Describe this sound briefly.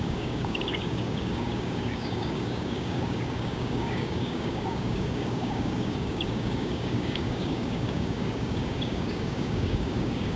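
Scattered short bird chirps and calls over a steady outdoor background hiss.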